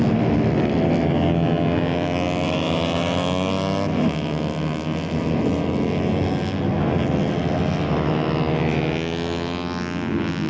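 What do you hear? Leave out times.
Several motorcycle engines racing around a circuit, overlapping, their pitch rising and falling as the bikes accelerate out of corners and back off.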